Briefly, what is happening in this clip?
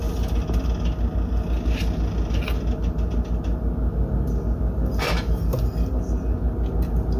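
A ladle serving soup from a stainless steel pot into a ceramic bowl: small clicks and scrapes.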